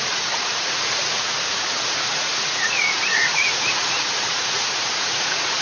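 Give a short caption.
Steady rush of falling water.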